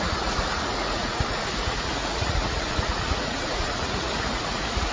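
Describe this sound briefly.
A rocky creek rushing steadily.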